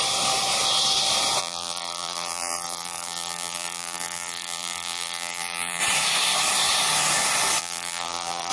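Belt-driven band sawmill running with a steady mechanical noise and hiss as its blade saws lengthwise through a log on the carriage, a little louder about halfway through.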